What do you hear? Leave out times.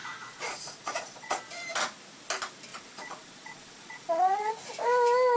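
Infant vocalizing in long, slightly wavering high-pitched calls.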